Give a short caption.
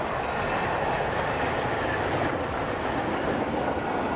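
Peppercorn A1 Pacific steam locomotive 60163 Tornado passing at speed with its train of coaches: a steady rushing roar of exhaust and running gear that grows louder as it nears and goes by.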